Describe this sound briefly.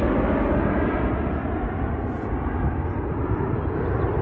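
Boeing 777's twin turbofan engines on final approach, a steady low rumble with its pitch sliding slightly down as the jet flies away.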